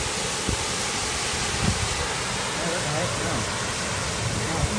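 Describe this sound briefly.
Steady rushing hiss of a waterfall's falling water and spray.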